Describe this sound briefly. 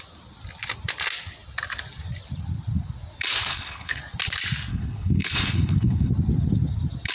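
CO2-powered BB pistol, a Glock replica, firing several single shots.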